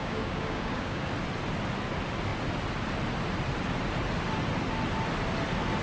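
Rushing water of a river waterfall cascade, a steady, even wash of noise.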